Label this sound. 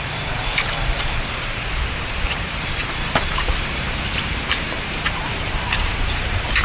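insects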